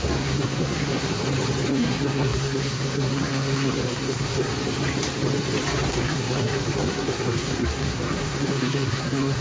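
A steady low hum with a constant background rumble, of the kind a running kitchen appliance or fan makes, with a few faint clicks past the middle.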